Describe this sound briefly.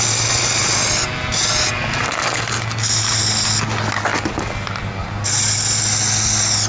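Aerosol can of Plasti Dip rubber coating spraying in five bursts of hiss.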